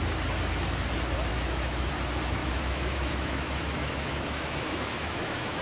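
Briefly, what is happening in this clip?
Stream water rushing over a small concrete weir and rocks, a steady full hiss.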